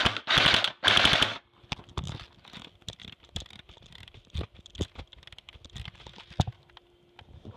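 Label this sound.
airsoft gun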